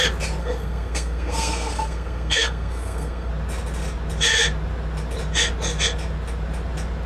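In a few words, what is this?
human breathing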